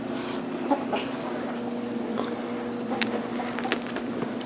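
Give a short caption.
Ferret dooking: short clucking chuckles of an excited, playing ferret, with scattered sharp clicks over a steady low hum.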